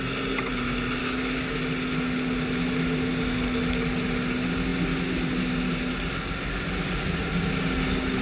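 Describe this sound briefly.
Ski-Doo snowmobile's 1200 4-TEC three-cylinder four-stroke engine running at a steady cruise.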